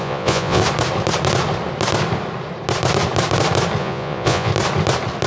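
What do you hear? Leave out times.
Maltese kaxxa tal-ħruġ aerial fireworks barrage.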